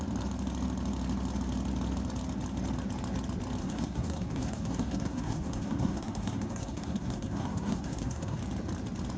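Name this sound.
car engine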